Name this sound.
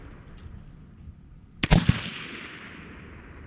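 rifle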